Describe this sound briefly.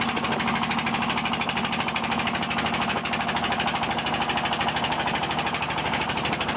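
A small boat's engine running steadily, heard on board: an even hum with a rapid, regular knocking beat.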